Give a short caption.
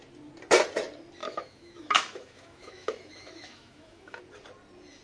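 About a dozen sharp clicks and knocks of small hard objects at irregular intervals, some louder than others, with a faint hiss between them.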